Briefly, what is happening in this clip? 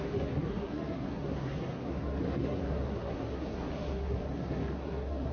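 Wind buffeting the microphone over the steady wash of surf in a rough ocean inlet.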